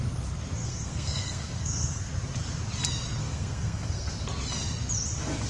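Short, high-pitched bird calls, some falling in pitch, recurring every second or two over a steady low rumble.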